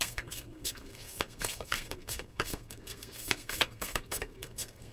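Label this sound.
bell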